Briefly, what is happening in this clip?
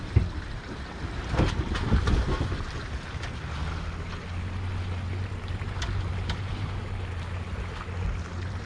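Toyota Tacoma pickups crawling over a muddy, rocky trail: a low engine hum with the crunch, knock and splash of tyres on rock and mud.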